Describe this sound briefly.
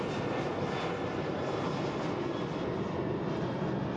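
Jet aircraft engines.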